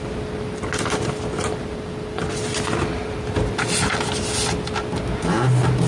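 Sheet of origami paper rustling and crackling in a series of short handling noises as it is folded, turned over and pressed flat by hand on a table, over a faint steady hum.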